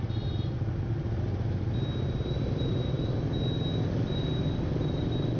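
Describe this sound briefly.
Street traffic with a steady low rumble of vehicle engines and road noise while moving through town.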